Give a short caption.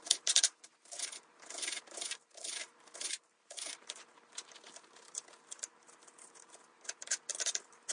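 Kitchen food-prep handling.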